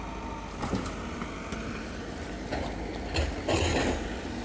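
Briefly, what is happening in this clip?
Vimek 870.2 forwarder's diesel engine running steadily, with a thin steady whine from the crane hydraulics.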